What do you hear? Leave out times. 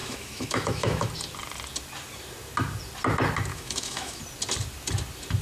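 Syrian woodpecker hammering its bill into a wooden window frame, chiselling at and damaging the wood.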